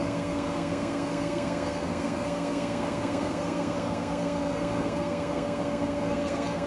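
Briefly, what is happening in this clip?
John Deere 9500 combine harvester running steadily while cutting wheat: a constant engine and machinery drone with a steady-pitched hum that does not change.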